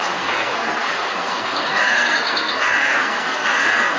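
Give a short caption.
Hooded crow cawing.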